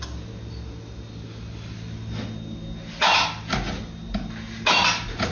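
Homemade battery spot welder firing short, loud pulses as its twin copper electrodes weld a nickel strip onto 18650 lithium-ion cells. Two main welds come about three and four and a half seconds in, each followed by a lighter one, over a faint steady hum.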